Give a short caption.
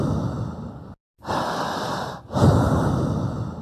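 Human breathing played as a steady loop to pace the listener's own breathing.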